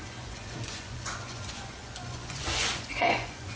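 A few faint, irregular ticks of a pencil tip tapping dots onto paper along a ruler, over a low steady hum.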